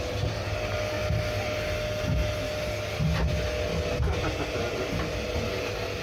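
K9000 self-service dog wash spraying water from its hand-held shower nozzle, with the machine's pump running: a steady hiss with a faint steady whine, and a few soft knocks in the steel tub.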